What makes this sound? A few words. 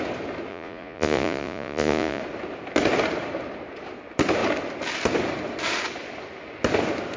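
fireworks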